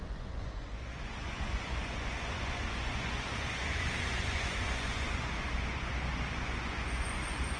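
Steady road traffic noise: a low rumble with tyre hiss that grows louder about a second in.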